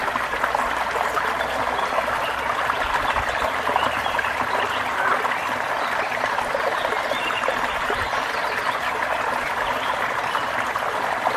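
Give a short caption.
Running water flowing steadily, like a small stream, at an even level throughout.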